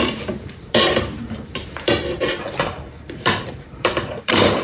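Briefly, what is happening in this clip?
Metal tongs and kitchen scissors clinking and scraping against a ceramic plate as a pizza is cut and served: an irregular run of sharp clicks and clinks, some with a short ring.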